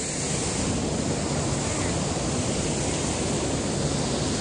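Steady rushing of turbulent water, an even, unbroken noise.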